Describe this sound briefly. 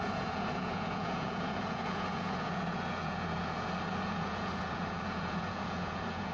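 New Holland T3.75F tractor engine running steadily under load, with the rushing air of a tractor-drawn Terramak A-1000 airblast sprayer's fan.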